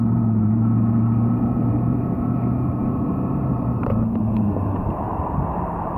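1960 Dodge Phoenix's engine and exhaust as the car drives away: a steady low note that fades out about two-thirds of the way in, leaving road and wind noise.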